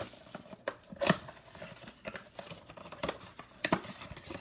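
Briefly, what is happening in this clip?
A Panini Mosaic basketball blaster box being opened by hand and its card packs pulled out and set down: irregular rustling, scraping and tapping.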